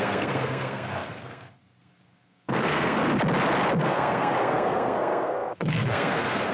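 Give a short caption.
Depth charges exploding.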